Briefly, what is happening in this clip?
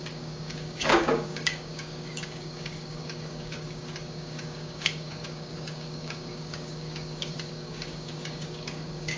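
Mechanical timer of a Schumacher SE-2158 battery charger ticking steadily over a low hum.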